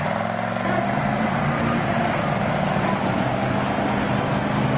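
Monster truck engine revving up in the first moments, then running at high revs.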